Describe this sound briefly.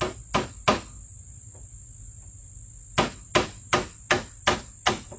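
A tool striking bamboo.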